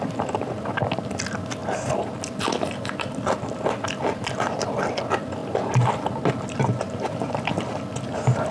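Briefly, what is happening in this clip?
A person chewing and biting mouthfuls of rice and matar paneer curry, eaten by hand, close to the microphone: irregular wet mouth clicks and chewing sounds with occasional sharper crunches.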